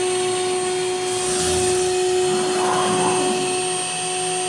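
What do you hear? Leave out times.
Thermwood CS40 CNC router running, its spindle giving a steady whine over a rushing of air.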